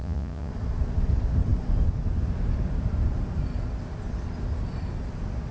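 Wind buffeting an outdoor microphone: a loud, uneven low rumble throughout.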